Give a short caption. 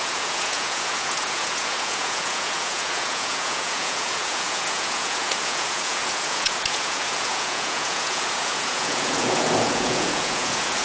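Steady rain falling on a paved road and lawns, an even, unbroken hiss.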